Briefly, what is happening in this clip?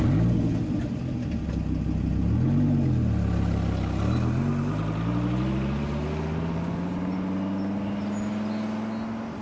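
Dodge Viper's V10 engine starting: a sharp crank.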